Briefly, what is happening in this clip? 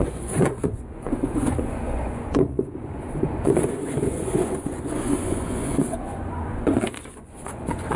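Tissue paper rustling and cardboard shoe boxes and sneakers being handled, with irregular rustles and bumps over a steady high hiss.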